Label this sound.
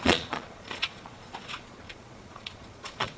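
knocks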